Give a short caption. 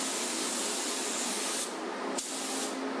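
Gravity-feed paint spray gun hissing as it sprays, switched on and off by the trigger.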